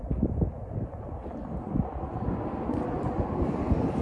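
Wind buffeting the microphone: a low rumble with irregular thumps.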